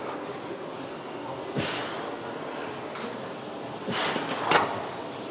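A man breathing out hard, twice, in time with his reps on a cable lat-pulldown machine, with a sharp click near the end of the second breath.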